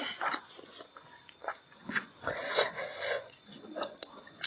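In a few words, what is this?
chewing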